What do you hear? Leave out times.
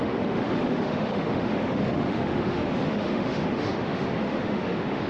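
Steady wash of surf and wind: sea waves breaking against a rocky shore.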